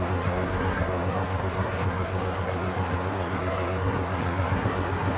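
Steady low drone of the cruise ship Seven Seas Voyager's machinery as the ship manoeuvres in close to the quay, unchanging throughout.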